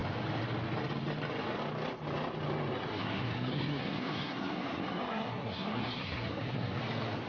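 Several demolition derby cars' engines running and revving as they manoeuvre and push into one another, a dense mechanical din with a few sharper knocks.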